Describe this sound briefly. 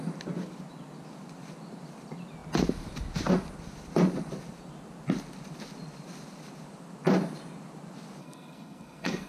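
Axe splitting firewood rounds.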